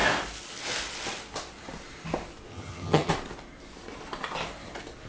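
Hands handling and opening a cardboard Topps Clearly Authentic card box: a thump near the start, about a second of cardboard rustling, then a few light knocks and clicks, the sharpest about three seconds in.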